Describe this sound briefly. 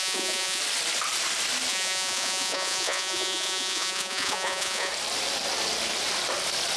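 Masala-coated river fish deep-frying with curry leaves in a pot of hot oil: a steady sizzle with frequent crackles and pops.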